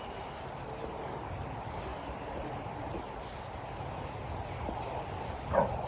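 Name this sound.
animal call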